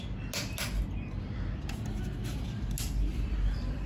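Sharp clicks of a power switch being pressed to power up a car head unit on the bench: two quick clicks about half a second in and one more about three seconds in, over a faint low hum.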